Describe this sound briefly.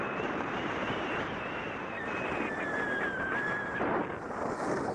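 Alpine skis sliding and scraping over groomed piste snow, a steady rushing hiss with wind buffeting the microphone.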